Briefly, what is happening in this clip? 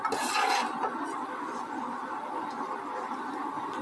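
A white plastic spatula scrapes and stirs sesame seeds as they toast in a dry dark pan.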